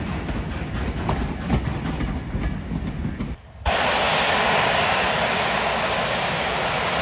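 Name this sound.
steam train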